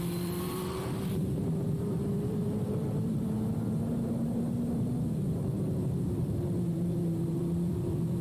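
2006 Suzuki GSX-R1000's inline-four engine through a full carbon/titanium Yoshimura exhaust, running under way at a steady pull with its pitch slowly rising, then dropping a little about halfway through and holding steady.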